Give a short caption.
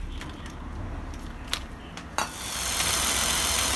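A drill press boring a hole through a hand-forged steel scissor blade clamped to a wooden block: scattered clicks and taps of handling first.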